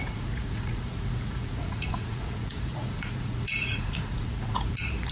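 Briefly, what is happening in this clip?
Metal fork clinking and scraping against a plate while scooping food: a handful of sharp clinks with a brief ring.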